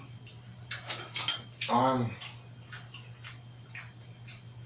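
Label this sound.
cutlery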